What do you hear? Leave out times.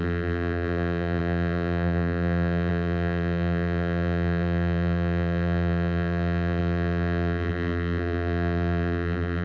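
Outboard jet motor on an inflatable boat running steadily under way.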